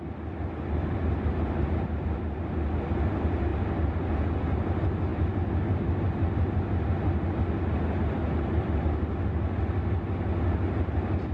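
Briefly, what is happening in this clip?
Alsthom diesel-electric locomotive standing with its diesel engine idling, a steady, loud, low-pitched running sound.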